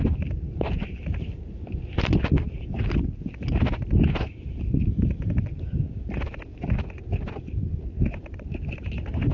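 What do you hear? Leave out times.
Irregular footfalls of people jogging down steep steps of old railway ties, with knocks and rubbing from a hand-held camera. The sound is muffled because a finger is partly covering the microphone.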